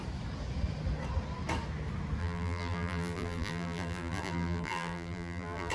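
Metal slats of a roll-up folding table top clacking against each other and the frame as they are laid out by hand: a few sharp clicks about a second apart, the loudest about four and a half seconds in, over a faint low hum.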